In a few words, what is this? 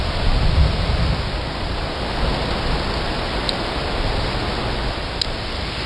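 rain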